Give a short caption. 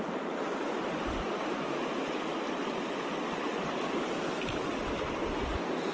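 Steady, even rush of flowing stream water, a continuous hiss with no breaks.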